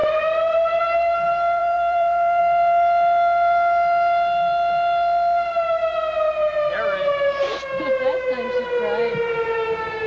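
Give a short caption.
Outdoor warning siren sounding one long tone.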